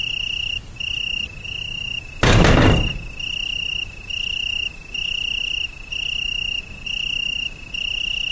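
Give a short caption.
Crickets chirping in a steady, evenly pulsing high trill.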